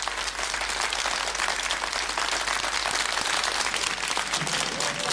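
Large concert-hall audience applauding: dense, steady clapping from many hands.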